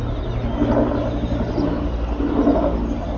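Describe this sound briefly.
Bell UH-1N Twin Huey helicopter flying over, its two-bladed main rotor beating steadily and loudly.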